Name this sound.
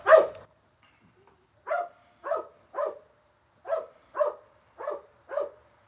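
dog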